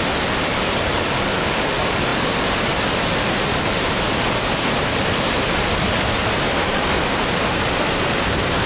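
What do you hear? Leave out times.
Muddy flash-flood torrent (a volcanic lahar) carrying sand and rocks, rushing steadily down a rocky channel.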